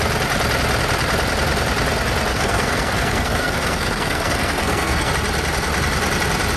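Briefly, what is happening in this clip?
Ducati 999 superbike's L-twin engine idling steadily.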